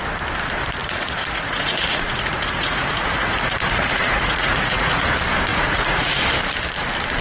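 Wood fire crackling with frequent sharp, irregular pops under chicken pieces roasting over the flames. The sound eases a little near the end.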